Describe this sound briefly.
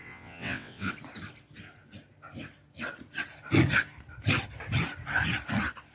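Galgo Españols playing, giving a string of short dog vocalizations at irregular intervals.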